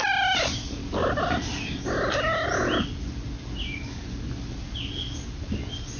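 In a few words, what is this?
cat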